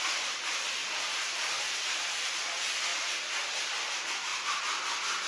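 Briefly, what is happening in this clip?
A small hand scrub brush scrubbed back and forth over a wet, soapy rug, making a steady, continuous scrubbing of quick strokes.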